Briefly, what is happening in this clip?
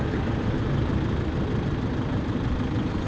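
City street traffic.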